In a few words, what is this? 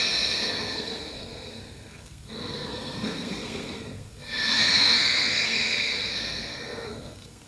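breathing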